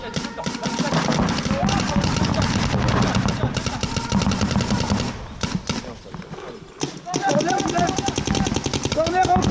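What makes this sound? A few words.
paintball marker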